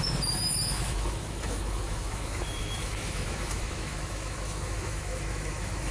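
Steady low rumble of idling vehicle engines, motorcycles and scooters waiting at a closed level crossing.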